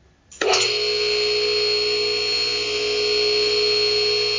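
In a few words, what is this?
hydraulic pump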